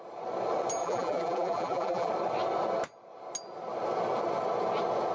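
Hammer blows on a punch driving the eye into a red-hot steel axe block on an anvil: sharp strikes at the start, about three seconds in and at the end, each followed about half a second later by a light ringing clink. Under them runs a steady rushing noise.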